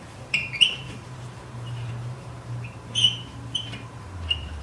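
Short metallic clinks and chirps from a 6 mm hex key working the small rotor retaining screw out of a BMW E36 wheel hub, about seven in all, some ringing briefly, over a steady low hum.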